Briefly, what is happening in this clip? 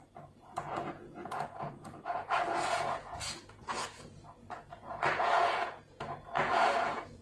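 5 mm neodymium magnetic balls clicking together one after another as they are snapped into place.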